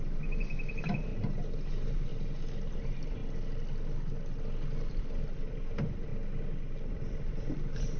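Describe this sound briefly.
Boat's outboard motor idling with a steady low hum.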